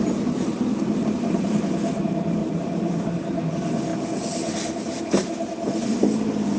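Car engine and tyre noise heard inside the cabin while driving on a wet road: a steady hum, with a couple of faint clicks about five and six seconds in.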